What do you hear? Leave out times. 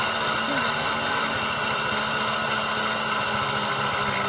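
A small motorcycle engine runs steadily, driving a belt-powered grinding wheel rigged on the bike, while scissors are held against the wheel to sharpen them.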